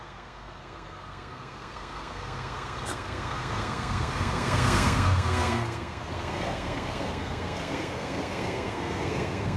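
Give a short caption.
Freight train passing at speed.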